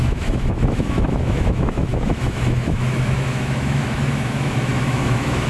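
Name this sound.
outboard motor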